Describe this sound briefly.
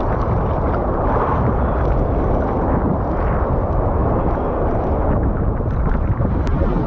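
Steady, loud rush of surf waves sloshing around the wader and against the camera held just above the water, with wind on the microphone.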